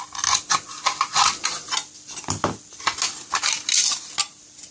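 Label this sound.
lock case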